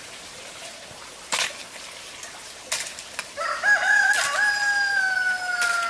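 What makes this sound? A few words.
rooster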